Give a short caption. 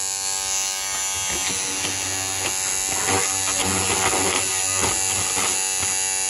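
Beardo PR3058/59 electric beard trimmer running with a steady buzz, its blades pressed against the edge of a sheet of paper.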